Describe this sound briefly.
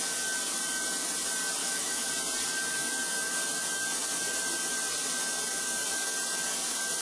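Fanuc Robodrill CNC milling machine running through a drilling cycle.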